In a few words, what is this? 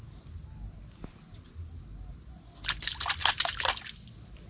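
insects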